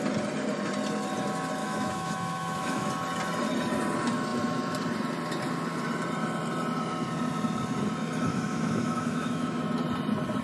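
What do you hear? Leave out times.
Caterpillar 259D3 compact track loader's diesel engine and hydraulics running under load, with the Hydrabucket attachment's rotating drum grinding through gravel.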